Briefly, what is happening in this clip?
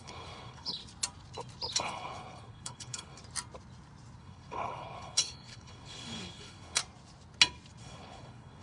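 Steel-backed brake pad being worked into the caliper bracket's metal clips: a run of light metallic clicks and scrapes.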